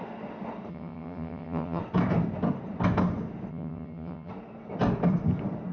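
Inside a moving train carriage: steady running noise with a low hum, and clusters of sharp wheel clicks on the rails, around two to three seconds in and again about five seconds in, as the wheelsets pass over rail joints.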